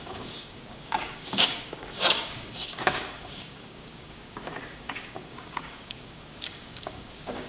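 Cats moving about on a hard tiled floor: a cluster of sharp clicks and taps about one to three seconds in, then a few faint scattered ticks.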